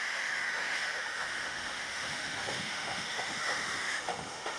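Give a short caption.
Steam locomotive working a train.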